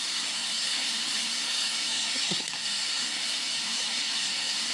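Two computer mouse clicks in quick succession a little under two and a half seconds in, over a steady hiss and electrical hum from the microphone.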